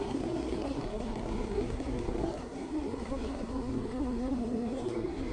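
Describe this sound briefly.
Go-kart's small single-cylinder engine running steadily under way, heard from the driver's seat with the rush of wind on the microphone.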